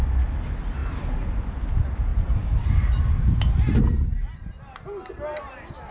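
Low rumble of wind buffeting an outdoor microphone, dropping away suddenly about four seconds in, with two sharp clicks just before it stops and faint voices in the background.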